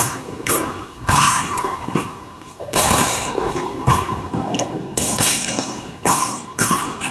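Badminton rally: racquets striking the shuttlecock again and again, each hit a sharp crack about every half second to a second, ringing briefly in the large hall.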